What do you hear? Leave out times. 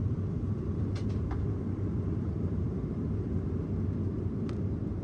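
Bombardier Dash 8 Q400's twin Pratt & Whitney PW150A turboprops and propellers running after touchdown, heard from inside the cabin as a loud low drone.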